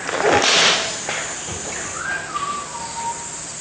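A single sharp crack about half a second in, rising briefly and then snapping and dying away within half a second: a homemade two-stage coilgun firing.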